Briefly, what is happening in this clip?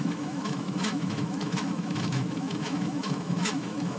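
High-speed delta 3D printer printing: its stepper motors whir and buzz in a steady, dense run as the print head darts across the bed, with scattered faint ticks.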